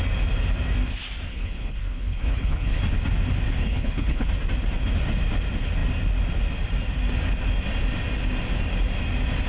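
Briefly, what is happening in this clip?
Empty coal train passing close.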